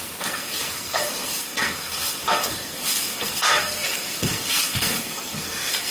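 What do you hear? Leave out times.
Scattered knocks and scrapes of a new timber floor joist being shifted by hand on its stone wall bearings. The knocks come in small clusters.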